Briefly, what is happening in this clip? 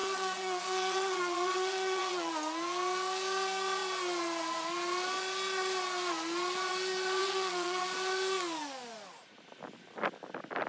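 Corded electric rotary lawnmower running as it cuts grass, a steady motor whine that dips briefly in pitch now and then.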